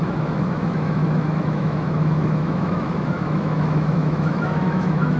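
Steady low hum of a Montreal metro car standing at a station with its onboard equipment running, over a constant background hiss; faint higher tones join in near the end.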